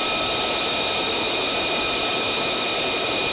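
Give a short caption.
F-35A Lightning II's single F135 turbofan idling on the ground before taxi: a steady high whine over a rushing hiss.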